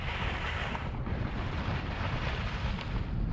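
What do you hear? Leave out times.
Wind buffeting the action camera's microphone in a steady low rumble while skiing downhill, with swells of hissing scrape as the skis cut across firm, wind-packed snow through each turn.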